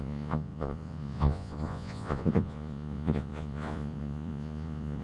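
A heavy truck's engine idling as a steady low hum, with a scatter of close clicks and knocks from handling small plastic parts, loudest in a quick cluster about halfway through.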